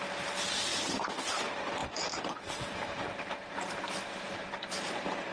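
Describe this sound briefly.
A spinnaker sock being hauled down over an asymmetrical spinnaker by hand.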